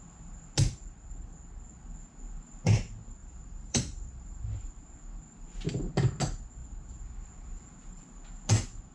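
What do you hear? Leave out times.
Casino chips clicking as bets are paid out and stacked on a craps table: about a dozen separate sharp clacks spread irregularly, over a faint steady high-pitched whine.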